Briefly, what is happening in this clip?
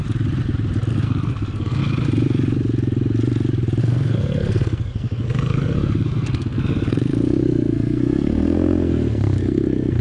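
Apollo RFZ 125cc pit bike's single-cylinder four-stroke engine revving up and down as it is ridden over a rough dirt trail, with knocks and rattles from the bike.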